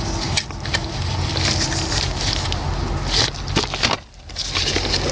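Rustling and light clicking as gloved hands work the gear shifter and its rubber boot back into place, with a few sharper clicks about three to three and a half seconds in.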